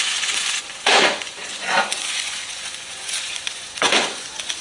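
A last faint sizzle from fried noodles in a frying pan, then a few short scrapes and knocks of a spatula against the pan as the noodles are scraped out into a bowl, the loudest about a second in.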